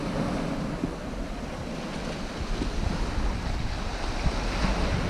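Small waves breaking and washing up a shingle beach, with wind buffeting the microphone as a low rumble that grows louder toward the end.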